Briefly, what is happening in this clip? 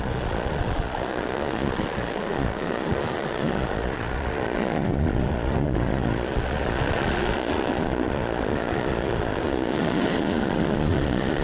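Sea surf breaking against rocks, with gusty wind buffeting the microphone.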